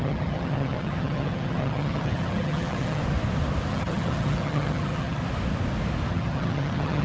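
Steady wind rumbling on the microphone over the wash of ocean surf breaking on a beach.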